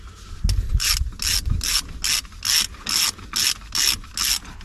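Ratchet wrench worked back and forth on a bolt of the exhaust bracket, clicking in short even strokes about two and a half times a second, starting about a second in.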